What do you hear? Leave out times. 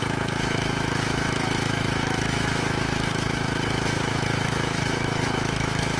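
Planet Jr tractor's engine running steadily while the tractor cultivates a crop row.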